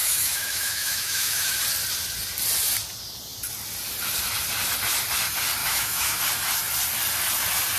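Garden hose spraying water over tomato plants: a steady hiss with the patter of drops spattering on the leaves. It falls away briefly about three seconds in, then resumes.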